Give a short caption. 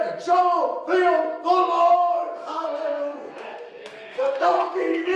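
Speech only.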